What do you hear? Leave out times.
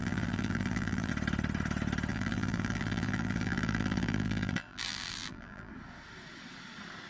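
Pneumatic DTH drilling rig running steadily while it drills into rock, a loud mechanical racket with an engine-like hum.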